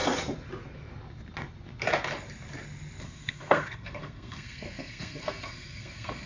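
Clear plastic packaging of a toy tea set being handled: soft rustling and crinkling with a few brief sharp clicks, the loudest about two seconds in and just before four seconds.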